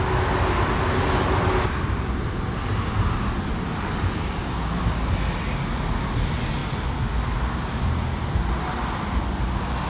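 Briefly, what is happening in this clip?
Steady road traffic: cars passing on a street.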